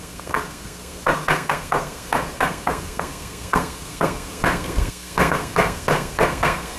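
Chalk on a blackboard while words are written: a quick, irregular series of sharp taps and clicks in short runs with brief pauses between them.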